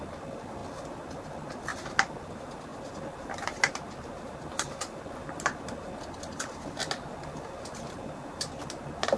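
Thin PET bottle plastic clicking and crackling as a utility knife trims it. The sharp clicks come irregularly, roughly one every second or so.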